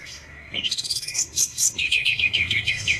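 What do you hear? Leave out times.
Orange-headed thrush singing.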